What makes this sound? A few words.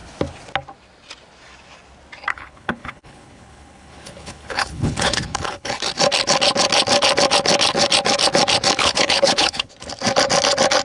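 flint tool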